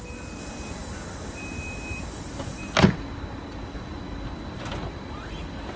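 SBB RABDe 500 ICN tilting train at the platform before departure: a hiss of air with two short beeps, typical of the door-closing warning, then one sharp bang about two and a half seconds in as a door shuts, over the train's low steady hum.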